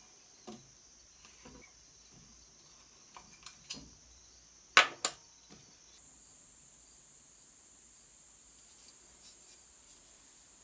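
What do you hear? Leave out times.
Aluminium laptop plate and its fittings handled on a stone tabletop.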